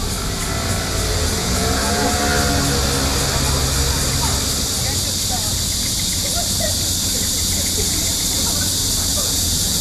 Ln., Rixin St., Shulin Dist., New Taipei City - Cicada sounds
Cicada sounds, Traffic Sound, Hot weather
Sony PCM D50+ Soundman OKM II